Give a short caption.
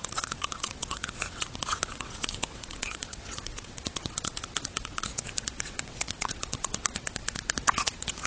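Acrylic fingernail clicking and scraping against teeth, close to an earphone microphone, in a dense, fast run of small sharp clicks that goes on without a break.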